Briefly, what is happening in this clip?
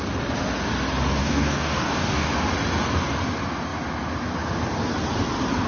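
Road traffic: cars driving past one after another with steady tyre and engine noise.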